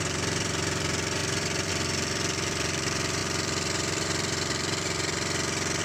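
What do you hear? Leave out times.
Outrigger boat's engine running steadily at constant speed.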